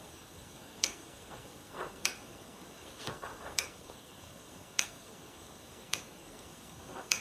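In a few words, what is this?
finger snap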